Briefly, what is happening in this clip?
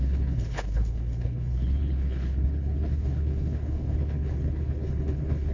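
Vehicle engine running steadily at low speed, heard from inside the cab while driving a dirt trail.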